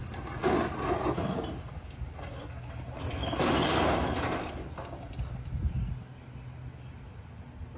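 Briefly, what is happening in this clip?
Small Ford Super Duty garbage truck idling with a steady low hum, while trash is emptied into its rear hopper in several noisy bursts.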